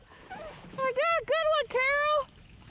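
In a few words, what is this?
woman squealing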